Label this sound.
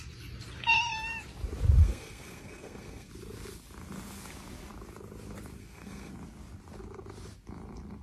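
cat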